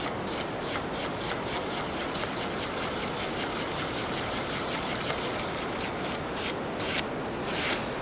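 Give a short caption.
Small homemade solenoid engine running: a steady mechanical noise from its moving parts.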